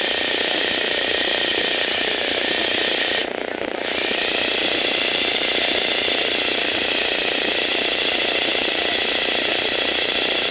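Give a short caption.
Electric motor of a Lego Technic 8271 loader model running its plastic gear train: a steady whirring whine whose pitch wavers up and down with the load.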